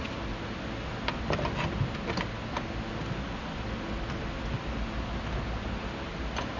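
Light metallic clicks of a spanner working the nut and bolt of a sway bar link, a few of them about one and a half to two and a half seconds in and one more near the end, over a steady hiss.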